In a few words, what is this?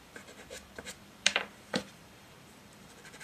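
pastel on paper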